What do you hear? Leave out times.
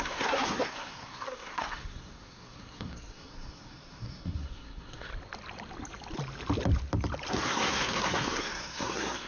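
Kayak paddle blades dipping and pulling through calm river water, with splashing and water rushing along the hull. It comes in a few spells of strokes, and the kayak glides more quietly between them.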